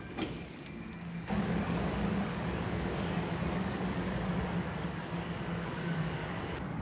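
A motor vehicle running: a steady low engine hum with road noise, which becomes louder and fuller about a second in.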